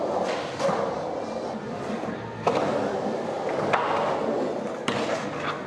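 Skateboard wheels rolling on hard ground, with several sharp clacks and slaps of the board: pops and landings of tricks.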